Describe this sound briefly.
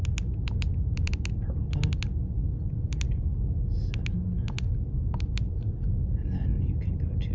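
Keypad buttons on a Baofeng UV-5R handheld radio being pressed.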